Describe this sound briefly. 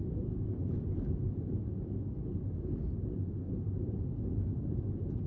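Passenger van driving, with low road noise.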